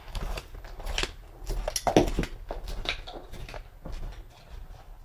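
Irregular small clicks and rustles of sandal straps and buckles being handled while the shoe is tried on.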